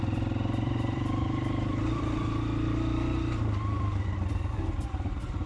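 Motorcycle engine running under way, heard from on board the bike. Its note drops and turns rougher about two-thirds of the way through.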